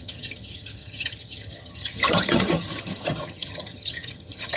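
A hand squeezing boiled dried meat in a pot of palm-oil broth, the liquid splashing and dripping back into the pot in irregular splashes, loudest about two seconds in and near the end.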